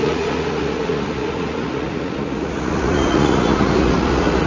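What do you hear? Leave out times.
Rubber-tyred metro train's traction motors whining and rising slowly in pitch as the train accelerates, over the steady rumble of the running train.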